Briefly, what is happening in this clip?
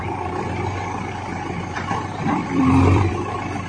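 Diesel engines of a JCB 3DX backhoe loader and a Mahindra tractor running under load while the backhoe's bucket pushes the stuck, loaded trolley through mud.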